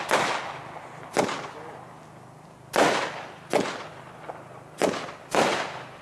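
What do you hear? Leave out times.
WECO Paralyzer, a 39-shot 25 mm firework cake, firing its shells one after another: a rapid, irregular string of sharp bangs as the shells launch and burst, with two brief lulls.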